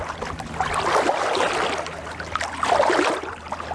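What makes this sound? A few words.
water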